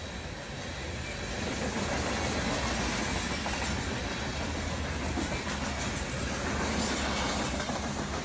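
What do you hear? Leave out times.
Freight train of covered hopper cars rolling past at a level crossing, the wheels clattering steadily over the rails. The rumble swells and eases as the cars go by.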